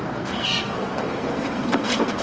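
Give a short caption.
Birds chirping and whistling, including one held high whistle, over a few short sharp knocks from two training longswords clashing and fencers' feet on the hard court.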